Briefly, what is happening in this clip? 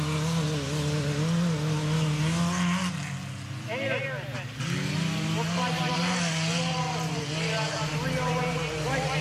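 Engines of small pickup race trucks revving hard on a dirt-and-grass track.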